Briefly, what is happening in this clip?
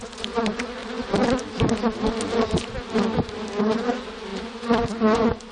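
Honeybees humming steadily over an opened hive.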